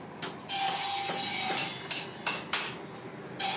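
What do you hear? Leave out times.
Hammer blows on wood: a few separate strikes.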